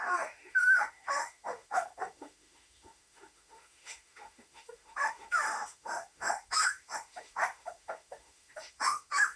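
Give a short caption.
Litter of 19-day-old St. Bernard puppies whimpering and squeaking: a rapid string of short, high cries.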